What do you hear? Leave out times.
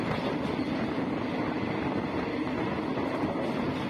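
Express passenger train running along the track: the steady noise of wheels on the rails, with wind rushing past the open window.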